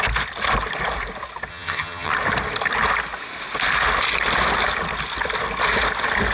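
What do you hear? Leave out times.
Whitewater rushing and splashing over the bow of a kayak, close to the water.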